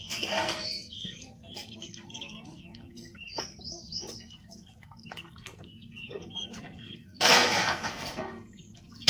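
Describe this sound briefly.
Day-old ducklings peeping in runs of quick, high chirps while they dabble and paddle in shallow water, with many small clicks and splashes.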